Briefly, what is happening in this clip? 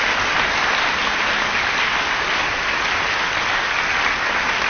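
Concert-hall audience applauding steadily.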